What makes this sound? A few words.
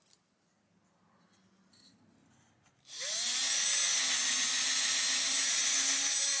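drill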